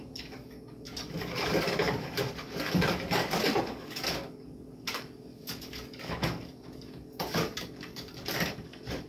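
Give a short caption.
Kitchen clatter: scattered knocks and clinks of dishes and utensils.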